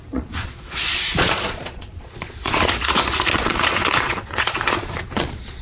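Packaging crinkling as it is handled: a short spell about half a second in, then a longer stretch of dense crackling from about three seconds to five and a half.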